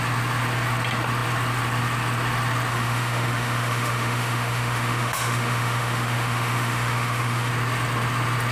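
A pan of tomato sauce with chicken livers simmering, over a steady low mechanical hum, with one sharp click or clink a little past halfway.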